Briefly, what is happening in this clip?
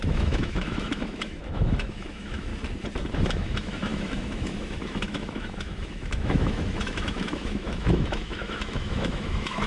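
Mountain bike descending a rough dirt and rock trail: steady rumble of knobby tyres on dirt, with frequent knocks and clatter as the bike rattles over roots and rocks.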